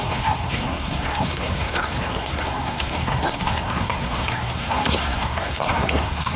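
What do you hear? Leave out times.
Pit bull mother licking and nuzzling her newborn puppy: a run of small, wet, irregular clicks and slurps.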